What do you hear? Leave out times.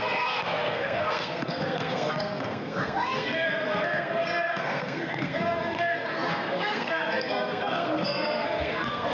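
Basketball dribbling on a hardwood gym floor amid the running play of a youth game, with children's and spectators' voices calling out throughout, echoing in the gym.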